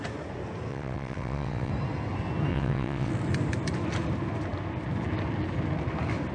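Outdoor street ambience dominated by a steady low rumble of road traffic, which swells a little about two and a half seconds in, with a few short clicks on top.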